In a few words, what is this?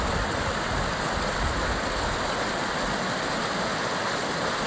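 floodwater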